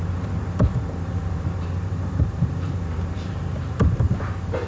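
Computer keyboard keys clicking now and then over a steady low hum, the two sharpest clicks about a second in and about four seconds in.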